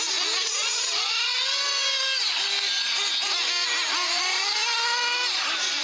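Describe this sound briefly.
Several 1/8-scale off-road RC cars racing, their small high-revving motors running together in overlapping whines that rise and fall in pitch as they accelerate and brake round the track.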